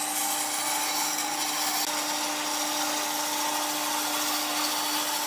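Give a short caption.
Bandsaw cutting a thick wooden plank along a curved line, with an even sawing hiss and a steady hum underneath.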